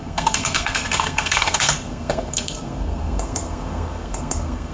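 Computer keyboard typing: a quick run of keystrokes lasting about a second and a half, followed by a few scattered single clicks.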